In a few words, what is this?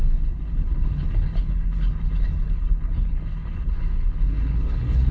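car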